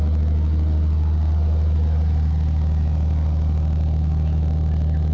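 Cirrus SR22's six-cylinder piston engine and propeller heard from inside the cabin, running at low power as the plane taxis after landing. It makes a steady, loud, low drone.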